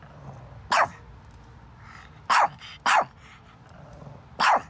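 Small white dog barking: four short, sharp barks, two of them in quick succession about halfway through.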